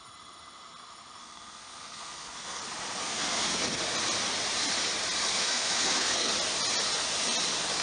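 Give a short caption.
Electric passenger trains passing close by at speed: a locomotive-hauled Intercity train's coaches rush past with a steady tone above the wheel and wind noise.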